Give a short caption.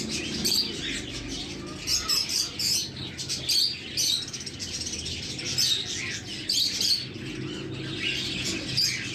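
A chorus of many caged birds chirping without pause, with wings flapping now and then against the cages.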